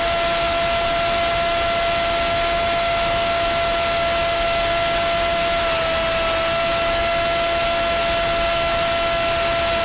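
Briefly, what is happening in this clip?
Emax RS2205 brushless motor and propeller on a Z-84 flying wing, heard as a steady whine over air rush in flight.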